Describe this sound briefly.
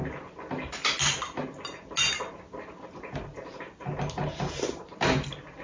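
Metal spoon and fork scraping and clinking on ceramic plate and bowl while eating, with soft chewing sounds. A few sharper clinks stand out.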